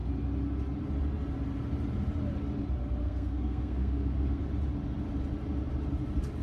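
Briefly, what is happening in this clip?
Scania OmniCity single-deck bus under way, heard from inside the passenger saloon: a steady diesel engine drone and road rumble, rising and falling gently with the engine's speed.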